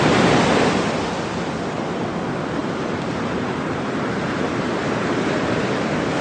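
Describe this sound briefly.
Ocean surf.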